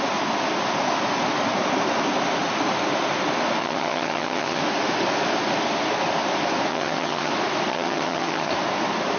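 The River Dochart's falls and rapids: water rushing steadily over rocks, an even, unbroken sound.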